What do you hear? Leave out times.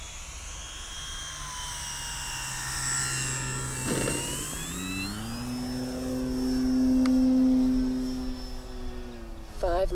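Electric RC plane, an Avios Grand Tundra on a 6S battery with a 15x8 inch wooden propeller: the motor and propeller whine steadily in flight.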